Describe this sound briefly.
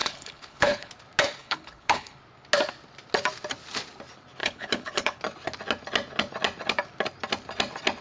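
A machete chopping into a green bamboo culm.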